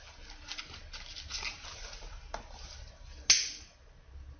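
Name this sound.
knock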